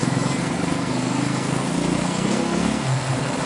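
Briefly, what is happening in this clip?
Water boiling hard in a frying pan around simmering sausages: a steady, low, rumbling bubbling.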